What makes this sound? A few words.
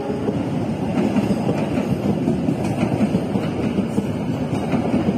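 passenger train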